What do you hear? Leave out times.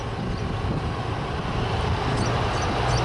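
Three diesel-electric locomotives, X class X44 leading with P class P20 and P22, working at high power to restart a heavy freight train on a 1 in 78 grade.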